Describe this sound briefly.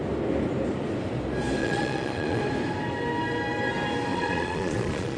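Vintage metro train pulling into the station, its motor whine falling steadily in pitch as it slows.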